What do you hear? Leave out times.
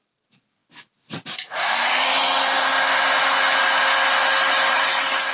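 A few faint clicks.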